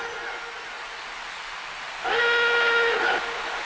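Breakdown in a bounce/donk dance track with no beat. A quiet stretch is followed, a little past halfway, by a single held high note with rich overtones that lasts about a second.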